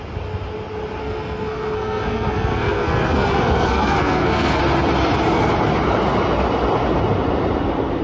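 Stadler GTW diesel railcar passing by on the rails, its engine and wheels growing louder to a peak about four and a half seconds in and then fading as it moves away. A faint humming tone drops slightly in pitch as it goes past.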